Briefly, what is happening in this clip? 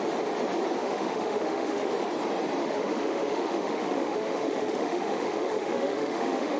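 A long rake of express-train passenger coaches passing a station platform at speed without stopping, wheels running over the rails in a steady loud rush.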